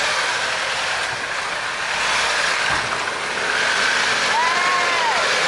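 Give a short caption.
Jeep Wrangler running at low speed as it crawls down a rocky trail, getting louder as it comes closer, over a steady rushing background noise.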